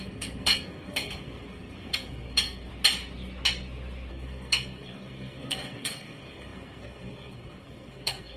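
A metal ladle clinking and scraping against a stainless steel frying pan and a plate as thick stewed eggplant is spooned out: a run of sharp, irregular clinks that thin out after about six seconds, with a couple more near the end.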